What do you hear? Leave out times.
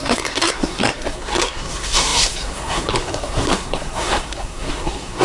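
Refrozen shaved ice being bitten and chewed.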